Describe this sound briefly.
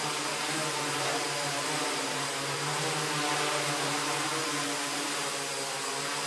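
A tricopter's three Hobby King DT750 brushless motors and propellers running steadily as it hovers, a buzzing hum over a wide rush of propeller noise, wavering slightly in pitch.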